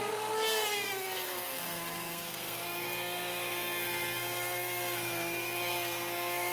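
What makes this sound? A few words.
electric planer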